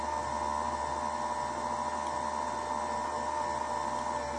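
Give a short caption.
Golden Motor HPM 10 kW dual-stator PMSM motor, driven by an EZ-B72800 sinewave controller, spinning unloaded in forward under a twist throttle.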